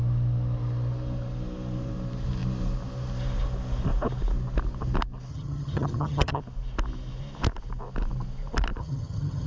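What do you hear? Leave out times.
Jet ski engine running at speed with a steady drone.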